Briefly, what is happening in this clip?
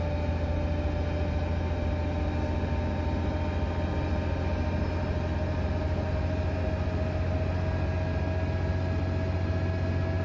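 DAF DB250 double-decker bus on the move, heard from inside the lower deck.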